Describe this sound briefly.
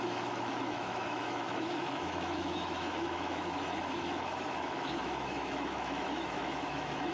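Countertop blender running, crushing ice into a red blended drink: a steady grinding motor noise.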